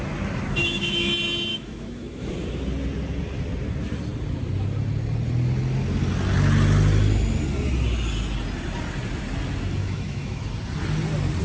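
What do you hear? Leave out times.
Street traffic: car and pickup truck engines running and passing close.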